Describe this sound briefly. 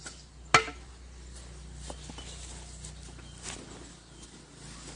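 Shovel work in a metal wheelbarrow loaded with cut weeds: a handful of sharp scrapes and knocks.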